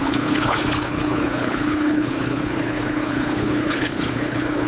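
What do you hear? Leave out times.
Steady rushing of hurricane storm-surge water and wind outside, with a steady low hum underneath.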